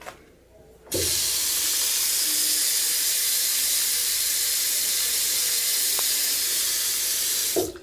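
Restroom faucet running onto a stone trough sink: a steady hiss of water that starts about a second in and cuts off abruptly some seven seconds later, with a low thud as it starts and as it stops.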